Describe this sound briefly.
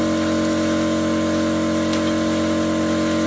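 Thermocol plate making machine running with a steady hum of several fixed tones.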